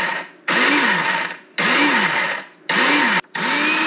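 Small electric blade grinder pulsed in about five short bursts, chopping dried Kashmiri chilies. The motor rises in pitch and drops off with each burst, and the last burst is held longer.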